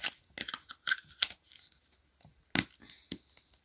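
Plastic slime tub being handled: an irregular run of small sharp clicks and crackles, with a louder click a little past two and a half seconds in.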